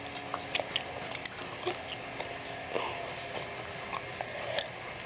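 A dollar bill being folded and creased by fingers: soft, scattered crinkles and small clicks of the paper, with a sharper crinkle about four seconds in.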